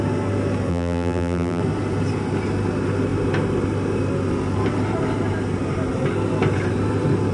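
Diesel engines running steadily: a JCB 3DX backhoe loader working its backhoe arm, with a Mahindra tractor running alongside. A couple of faint clicks come about three and a half and six and a half seconds in.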